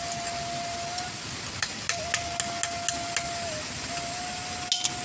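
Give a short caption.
Sharp knocks of a cleaver blade chopping the pointed tips off freshwater field snail (tutut) shells on a piece of broken clay roof tile, the step that lets the meat be sucked out later.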